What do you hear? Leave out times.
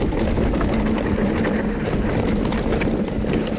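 Mountain bike running down a dirt trail: tyres rumbling over the ground, with many small clicks and rattles from the bike and wind on the action camera's microphone.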